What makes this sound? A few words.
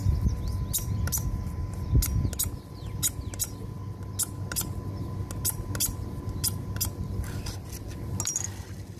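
hacksaw blade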